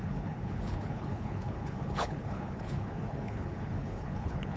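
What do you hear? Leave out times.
Steady low background rumble with a scattering of short, sharp clicks and crackles from strips of athletic tape being handled, torn and pressed onto a finger.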